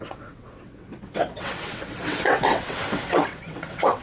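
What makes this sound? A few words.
human vocalization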